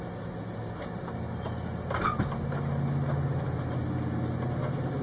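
A steady low machine hum that grows louder about two and a half seconds in and eases near the end, with a single sharp click shortly after two seconds.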